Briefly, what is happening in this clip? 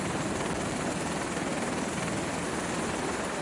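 MV-22 Osprey tiltrotors running on deck with rotors turning.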